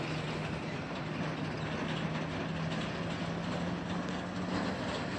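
Hot-air balloon propane burner firing, a long, steady blast of rushing noise with a low hum under it.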